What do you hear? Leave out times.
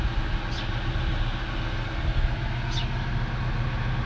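Valtra T174's 7.4-litre six-cylinder diesel engine idling steadily, with two brief high chirps over it.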